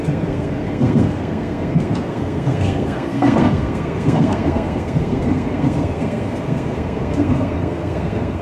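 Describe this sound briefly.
JR Yumesaki Line electric commuter train running at speed between stations, heard from inside the train: a steady running rumble with a few sharp knocks as the wheels pass over the track.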